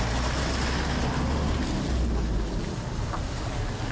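Vehicle engines idling and creeping in stopped traffic, a steady low hum that fades about two and a half seconds in, with wind noise on the microphone.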